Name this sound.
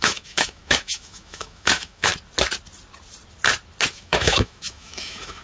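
playing cards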